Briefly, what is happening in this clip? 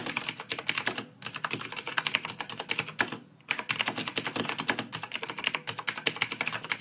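Fast, continuous typing on a computer keyboard.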